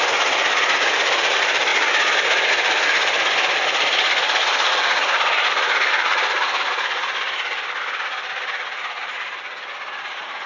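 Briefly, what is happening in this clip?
LNER Peppercorn A1 Pacific 60163 Tornado, a three-cylinder steam locomotive, passes at speed hauling its coaches, its exhaust working hard after a long climb and its wheels running over the rails.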